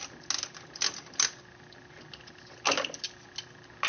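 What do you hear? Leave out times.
10 mm socket ratchet wrench clicking in quick runs of clicks while the battery hold-down bolts are loosened, with metal clinks and knocks between the runs.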